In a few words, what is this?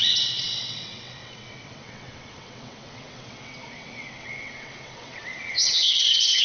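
bird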